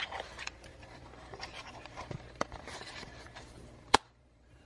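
Stir-fry vegetables and rice sizzling faintly under a lid in a pan, with small irregular crackles over a low steady hum. A single sharp click about four seconds in, after which the sound drops away.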